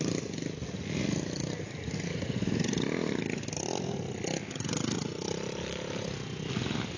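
Several small street motorcycles revving hard, their engine pitch rising and falling again and again as the riders throttle up to lift the front wheel into wheelies.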